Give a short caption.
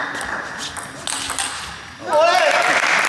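Table tennis rally: a plastic ball clicking back and forth off the bats and table.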